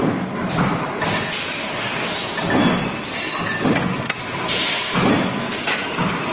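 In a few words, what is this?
press machine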